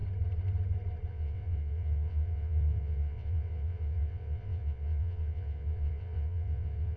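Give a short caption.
Toyota 4x4's engine idling steadily with a low rumble, heard from inside the cab.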